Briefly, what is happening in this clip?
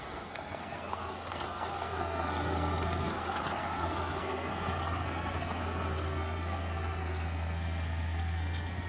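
Heavy diesel earthmoving machinery running with a steady low engine drone.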